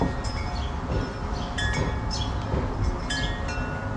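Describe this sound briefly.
Small metallic clinks and pings, scattered irregularly, as wrenches and steel hydraulic fittings knock together while a hydraulic hose fitting is threaded onto the return filter housing by hand.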